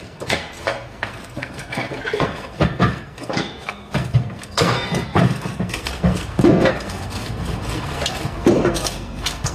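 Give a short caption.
Irregular metallic clanks and knocks of a Range Rover Evoque's exhaust silencer and pipe being lifted and fitted into place under the car.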